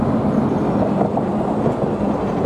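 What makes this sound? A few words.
street traffic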